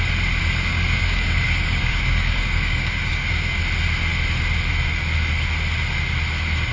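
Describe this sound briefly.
Light single-engine piston airplane's engine and propeller droning steadily, heard from inside the cabin on final approach and landing.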